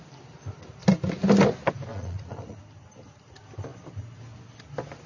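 Several short knocks and slaps in a boat's fish hold, the loudest cluster about a second in and a few more near the end, over a low steady rumble.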